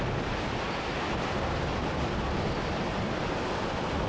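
Steady noise of ocean surf and wind on the microphone, rushing evenly with no distinct events.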